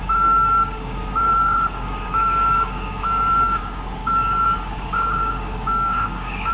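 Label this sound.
backup alarm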